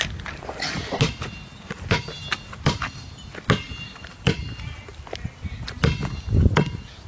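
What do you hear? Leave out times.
Rubber basketball bounced on a concrete driveway, each bounce a sharp slap with a short ringing ping.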